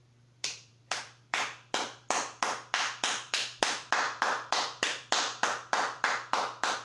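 One person clapping hands, starting about half a second in, slowly at first and then steadily at about three claps a second.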